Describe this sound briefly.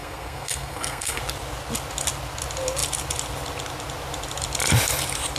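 Plastic parts of a Transformers Nightbird action figure clicking and rubbing as they are folded and pegged into place.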